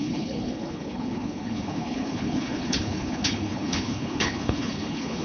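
Steady low rumble and murmur of a busy street market, with a run of sharp clicks or knocks about half a second apart in the middle.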